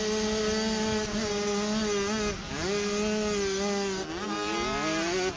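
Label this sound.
dirt bike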